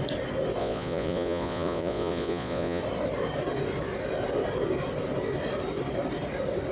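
A cricket chirping in a steady, high-pitched trill of rapid, even pulses, with faint background hiss.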